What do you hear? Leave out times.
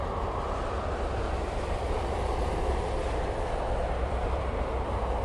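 Steady tyre and engine noise of multi-lane interstate traffic, with cars, a tractor-trailer and school buses passing at highway speed.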